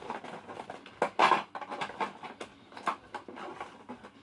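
A toy blaster's plastic and its cardboard packaging being handled while the blaster is worked free of the box: irregular clicks, knocks and rustles, the loudest knock about one and a half seconds in.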